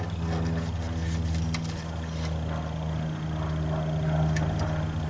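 Steady low hum in the workshop, with a few faint clicks and taps as wiring is handled inside a metal amplifier chassis.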